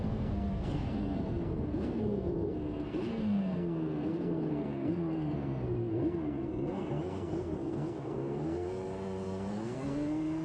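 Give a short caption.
Yamaha Banshee ATV's twin-cylinder two-stroke engine accelerating hard up through the gears. Its pitch climbs in each gear and drops at each of several quick upshifts.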